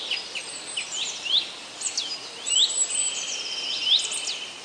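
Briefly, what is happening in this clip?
Small birds chirping.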